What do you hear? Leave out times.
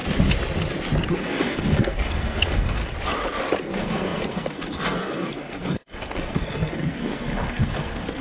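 Mountain bike riding over a rough dirt trail: tyre crunch and continual rattling of the bike and handlebar-mounted camera, with wind on the microphone.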